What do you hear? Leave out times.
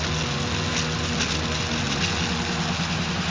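Radio-controlled model speedboat's motor running steadily, heard from on board with water noise.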